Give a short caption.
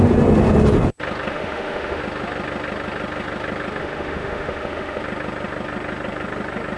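Engine and road noise of a moving vehicle heard from inside it.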